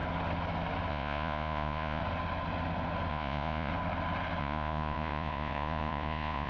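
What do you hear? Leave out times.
Irish Coast Guard Sikorsky S-92 search-and-rescue helicopter hovering close by: a loud, steady drone of rotors and turbines.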